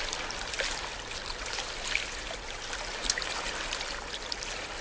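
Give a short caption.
Water running and trickling steadily.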